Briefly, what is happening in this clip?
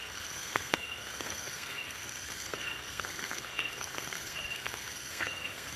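Footsteps on a muddy dirt trail, as short scattered knocks, over steady high chirping from forest wildlife.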